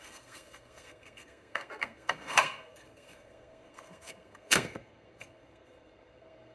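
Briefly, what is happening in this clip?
Steel drawer of a Huot end mill index cabinet and a plastic organizer tray being handled: scattered rubs and light clicks.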